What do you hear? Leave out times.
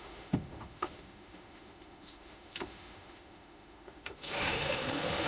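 A few light clicks and knocks of setting up.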